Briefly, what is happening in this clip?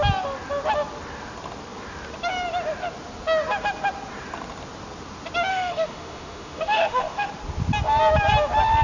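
Whooper swans calling.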